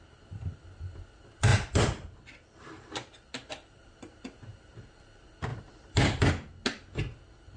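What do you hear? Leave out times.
Hammer striking a screwdriver to drive a large metal snap ring into its groove in a Ford C6 transmission clutch drum, holding down the dished wafer plate.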